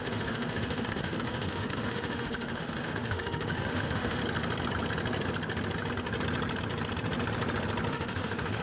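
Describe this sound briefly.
Engine of a sand-dredging pump running steadily, over the rush of sand-and-water slurry pouring into a sand boat.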